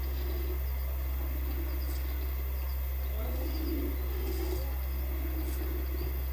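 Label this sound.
bird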